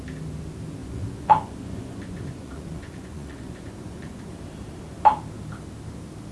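Three short, sharp clicks a few seconds apart, with a few faint ticks between them, over a low steady room hum.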